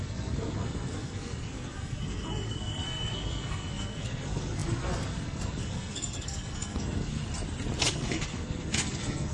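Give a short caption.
Steady low rumble of a running motorcycle engine and road traffic, with indistinct voices of bystanders in the background.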